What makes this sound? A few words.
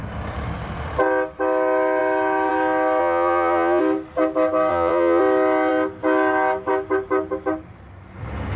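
truck horn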